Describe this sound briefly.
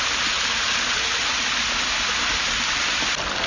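Shallow stream water trickling over rocks, a steady even rush.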